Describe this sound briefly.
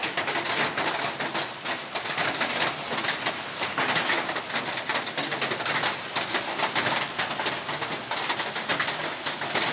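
Small hailstones pelting wet concrete ground: a dense, steady patter of countless tiny ice impacts.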